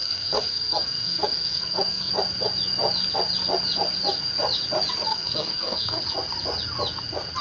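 A rabbit chewing papaya leaves, about three short crunchy chews a second, against a steady high chirring of crickets.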